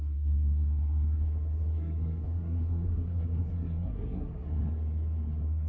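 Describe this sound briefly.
A small car's engine heard from inside the cabin, driving at low speed.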